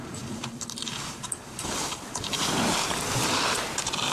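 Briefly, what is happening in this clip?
Skis carving over snow.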